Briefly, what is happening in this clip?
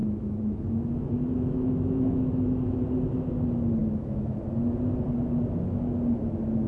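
Howling wind.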